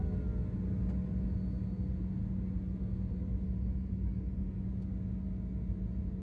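Steady low rumble of a vehicle in motion, with a constant low hum and no revving.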